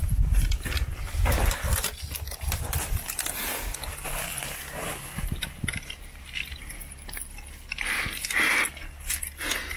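Strip of plastic cordage cut from a PET bottle crinkling and scraping against pine bark as it is wrapped around a tree trunk, a scatter of small clicks and rustles.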